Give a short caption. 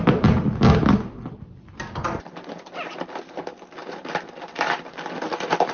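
Vinyl beach ball being crumpled and pulled out through a dried glue-stiffened twine shell: crinkling, crackling plastic with scratchy rustling and small knocks.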